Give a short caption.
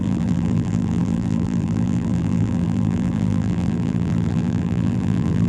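Volvo 16-valve turbocharged four-cylinder redblock engine on E85 fast-idling steadily just after a cold start in below-freezing weather.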